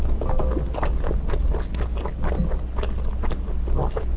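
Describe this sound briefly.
Close-miked eating of rice cake soup with glass noodles: wet chewing and small mouth clicks.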